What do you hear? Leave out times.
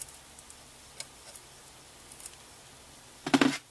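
A flat metal tool prying and scraping at the glued-on aluminum heat sink of an automotive ignition module, with scattered light clicks and ticks of metal on metal and breaking bits.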